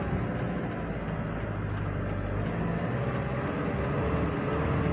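Hyundai Porter II light truck's engine, heard from inside the cab, pulling slowly in first gear with its note wavering up and down as the revs vary. The irregular revs are the sign of the truck's bucking fault at low throttle, which scanning has not explained.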